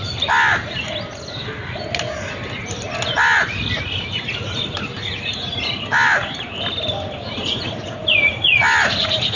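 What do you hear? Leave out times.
A flock of house crows cawing: short calls, singly and in quick overlapping clusters.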